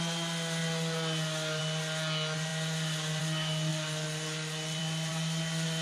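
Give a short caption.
Electric sander switched on.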